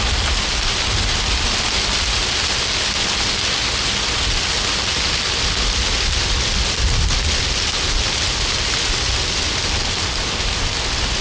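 Steady breeze outdoors: an even hiss, with uneven low rumbles of wind buffeting the microphone.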